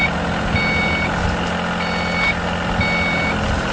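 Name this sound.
reversing alarm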